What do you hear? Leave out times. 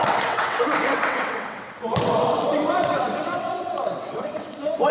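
Futsal game in an echoing indoor sports hall: the ball is kicked and thuds on the court a few times, sharp and sudden, while players shout to each other across the court.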